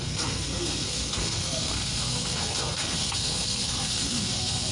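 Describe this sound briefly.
Chopped vegetables sizzling on a hot steel teppanyaki griddle, a steady hiss, with frequent sharp metallic clacks of hibachi spatulas striking and scraping the griddle as the vegetables are tossed.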